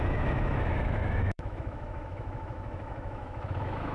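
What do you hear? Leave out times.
Honda CB Hornet 160R's single-cylinder engine running while the bike is ridden, with road and wind noise. Its pitch rises a little.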